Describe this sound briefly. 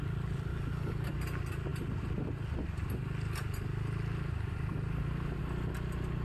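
Motor scooter running along a road while it is ridden, with wind rumbling on the microphone and some scattered rattles.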